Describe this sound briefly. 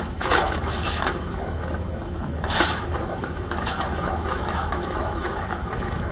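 Plastic ball rattling as it rolls around the circular track of a cat's track-ball toy, with several sharp plastic clacks.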